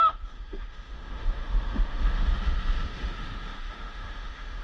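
Rushing water and wind buffeting a wearable camera's microphone on a water slide ride, a steady low rumble with a rushing hiss. A high voice shouts briefly at the start.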